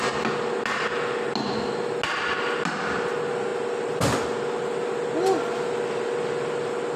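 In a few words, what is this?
metal tapping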